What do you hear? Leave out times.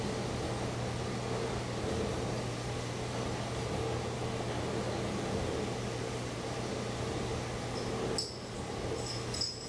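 Steady hum and rush of running reef-aquarium equipment (pumps and circulating water), with a low hum throughout.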